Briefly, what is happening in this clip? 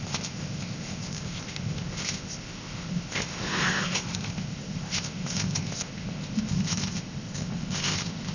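Dry fallen leaves crackling and rustling as they are disturbed, in irregular short bursts.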